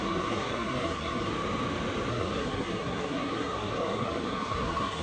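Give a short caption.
Eight-car NS Sprinter Lighttrain electric train arriving, with a steady whine over the rumble of its cars.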